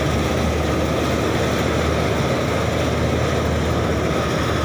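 Kuldeep 932 combine harvester working close by while cutting a crop, its diesel engine and harvesting machinery running with a loud, steady drone.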